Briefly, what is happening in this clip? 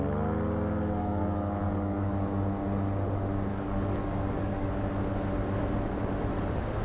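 Yamaha TMax 530 scooter's parallel-twin engine at full throttle from a standing start. A short horn beep opens.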